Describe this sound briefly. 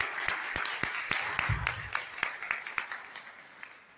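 Audience applauding.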